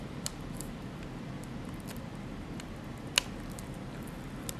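Plastic shrink wrap being pulled and peeled off a 4K Blu-ray Steelbook case: soft scattered crinkles and ticks over a steady low hum, with one sharper click about three and a half seconds in.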